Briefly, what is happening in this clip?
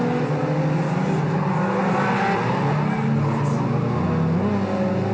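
Several 1600cc-class autocross cars racing on a dirt track, their engines revving up and down as they pass and slide through the bend. The pitch of the engines rises and falls again and again, with several engines heard at once.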